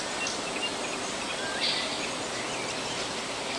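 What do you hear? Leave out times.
Shallow forest stream flowing steadily over rocks.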